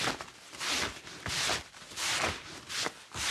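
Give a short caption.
Gloved hands rubbing and scratching over a knit top and hair.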